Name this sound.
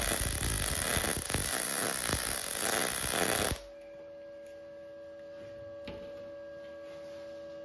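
MIG welder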